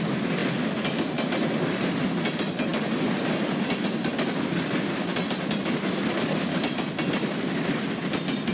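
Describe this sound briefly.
Train cars rolling past: a steady loud rumble of wheels on rail, with quick clicking of wheels over the rail joints throughout.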